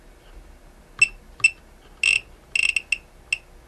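Riden RD6018 bench power supply's buzzer giving about seven short, high beeps, irregularly spaced and some in quick succession, as its rotary encoder knob is turned to set the output voltage.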